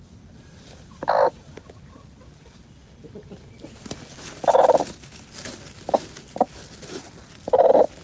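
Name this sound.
chicken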